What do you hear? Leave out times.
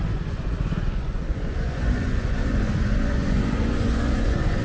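Busy city-intersection traffic: car, bus and motorcycle engines running and passing.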